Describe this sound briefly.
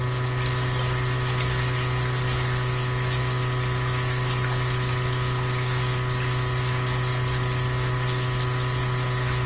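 A steady low mechanical hum with several higher steady tones, unchanging throughout, over a faint wash of moving water in a crowded fish pond.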